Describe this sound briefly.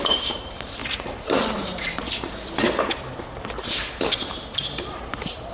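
Tennis rally on a hard court: the sharp pock of rackets striking the ball.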